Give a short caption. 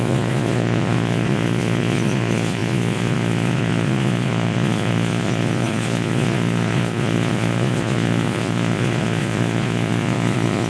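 Mahindra 575 DI tractor's four-cylinder, 2.7-litre diesel engine running steadily under load, driving a rotavator through the PTO shaft as it tills the soil.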